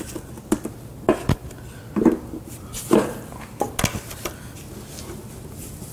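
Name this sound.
valve cover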